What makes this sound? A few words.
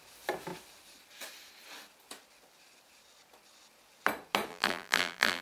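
hand tool on wood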